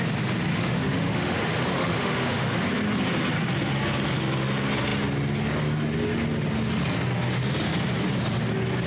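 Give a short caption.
Several compact demolition derby cars' engines running and revving together, loud and continuous, their pitches wandering up and down.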